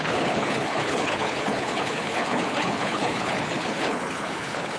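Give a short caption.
Heavy hail pelting the ground, a steady dense clatter and hiss of hailstones striking and bouncing.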